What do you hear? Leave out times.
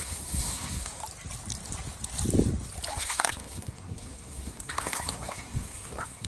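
Irregular splashing and sloshing in a shallow muddy puddle, with dry grass and stalks rustling, in short scattered bursts.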